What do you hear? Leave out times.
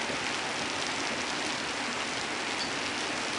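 Heavy rain falling steadily on a tin roof and on leafy trees, with water pouring off the roof edge.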